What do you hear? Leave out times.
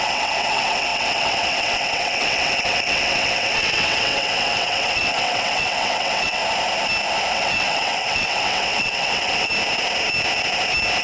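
Model train running under an onboard camera: a loud, steady mechanical whine and rumble from the locomotive's motor, gearing and wheels on the rails.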